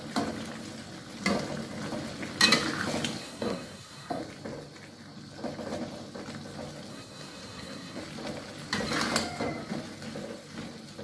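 Metal spatula scraping and knocking against a metal wok while stirring water spinach in broth, in scattered strokes with a busier spell about nine seconds in.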